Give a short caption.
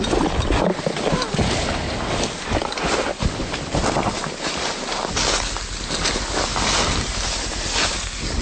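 Several people walking through dry fallen leaves and undergrowth, with leaf litter crunching underfoot and brush rustling in an irregular crackle.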